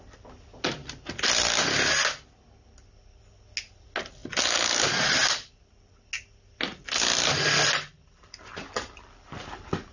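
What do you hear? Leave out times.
Cordless impact wrench hammering wheel nuts loose.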